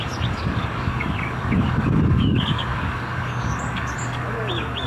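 Small birds chirping over the steady low drone of an approaching CSX freight train, led by a GE AC44CW diesel locomotive, still some way off. A brief, louder low rumble comes about two seconds in.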